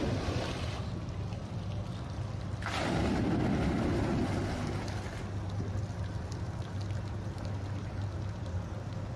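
Water dumped from the tipping buckets of a 1960s kinetic bucket fountain crashing into its basin. A gush fades in the first second, another starts suddenly about three seconds in and dies away over a couple of seconds, and a steady trickle and wash of water runs in between.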